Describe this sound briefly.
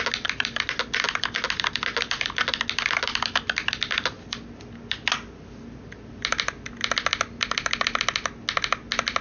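Fast, continuous typing on a GMMK Pro mechanical keyboard with lubed and filmed Glorious Panda tactile switches in an aluminium plate, a dense run of key clacks.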